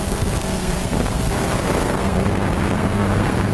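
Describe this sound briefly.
DJI Phantom 2 quadcopter's four electric motors and propellers whirring steadily, close up from the GoPro slung beneath it, with wind rushing over the microphone. The motor pitch shifts slightly now and then as the drone manoeuvres.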